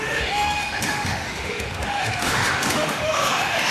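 Basketball being dribbled on an indoor hardwood court, the bounces coming as repeated short knocks, with voices in the arena behind.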